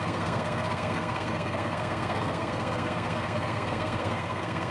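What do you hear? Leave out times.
Heritage diesel locomotive engine idling steadily while the train stands in the station.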